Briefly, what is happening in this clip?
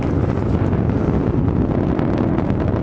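New Shepard rocket's BE-3 liquid-hydrogen/liquid-oxygen engine burning during ascent, heard as a steady low rumble without breaks.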